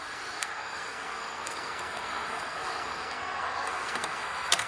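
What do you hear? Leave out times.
A few light metallic clicks as piston rings are worked onto an engine piston by hand, over a steady hiss that slowly grows louder and a faint, high, pulsing chirp.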